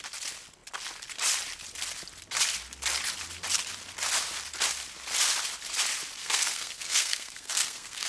Kreuzberg, Dieffenbachstr. - Herbstlaub
16.11.2008 21:30, fußgänger, herbstlaub auf der strasse / pedestrian, autumn leaves on the street
Berlin, Deutschland